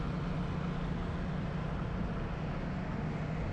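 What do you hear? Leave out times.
Riding noise from a moving motorbike in town traffic: a steady engine hum under road and wind noise.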